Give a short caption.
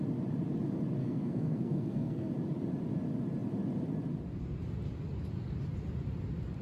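Airliner cabin noise: the steady rushing drone of jet engines and airflow heard from a passenger seat.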